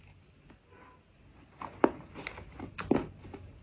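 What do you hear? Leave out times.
Twine being untied and pulled off a cardboard gift box: soft, irregular rustles and light taps of string and fingers against the cardboard.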